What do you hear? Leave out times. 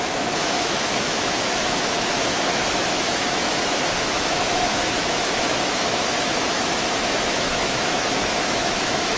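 Fukuroda Falls, a large tiered waterfall, rushing in a steady, unbroken wash of sound.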